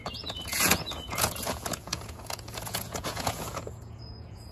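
Bag of Plant-tone granular fertilizer rustling and crinkling as it is shaken out over potting soil, quietening about four seconds in. A bird chirps a few times in the first second or so.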